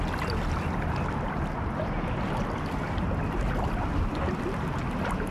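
Small waves lapping and splashing at the shoreline, with scattered small splashes over a steady low rumble of wind on the microphone.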